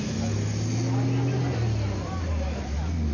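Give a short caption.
A vehicle's engine running while under way in city traffic.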